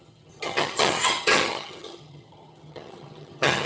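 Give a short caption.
A stainless steel cooking pot and other kitchenware being handled and set down: a string of separate clanks, knocks and clinks.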